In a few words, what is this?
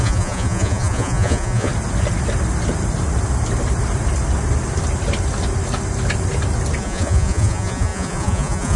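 dog drinking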